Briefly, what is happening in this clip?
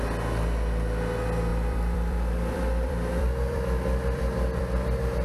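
Compact construction equipment engines running steadily: a skid steer and a small tracked mini loader.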